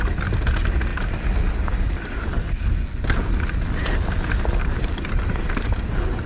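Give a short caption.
Mountain bike descending a rough dirt trail: tyres on dirt and a constant clatter of chain and frame over bumps, with wind rumbling on the microphone.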